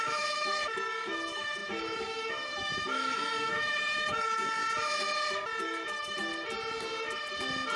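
Fire engine's two-tone siren blaring, alternating between a high and a low note, a full cycle about every second and a bit, as the MAN aerial-ladder fire truck pulls out with its lights on.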